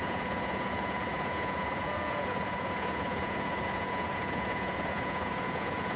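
Helicopter rotor and turbine noise heard from on board: a steady low rumble with a constant high whine over it.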